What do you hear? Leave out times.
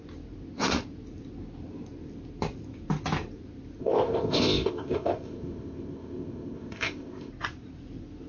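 Hard plastic scale-model parts being handled and turned over: scattered clicks, taps and light scrapes.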